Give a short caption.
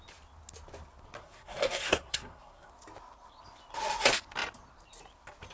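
Handsaws and small wooden blocks being handled on an MDF board.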